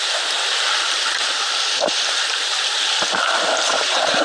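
Steady rush and lapping of shallow river water close to the camera, with a few sharp knocks and splashes, a cluster of the loudest near the end.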